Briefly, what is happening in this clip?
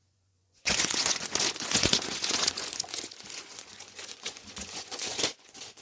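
Thin plastic packaging crinkling and rustling in irregular bursts as it is handled and pulled open, with short quiet pauses between.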